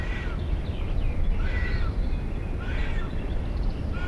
Recording of a Vulture's nest in La Fuentona, Soria, Spain. May 2013
Later in the recording a massive vulture takes off from the nest.
Castilla y León, España